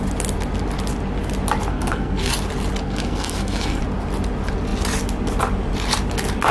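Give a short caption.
Scattered small clicks and rustles of makeup items being handled.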